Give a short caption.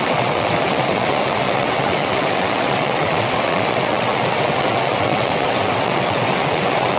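Steady rushing water noise, even in level throughout.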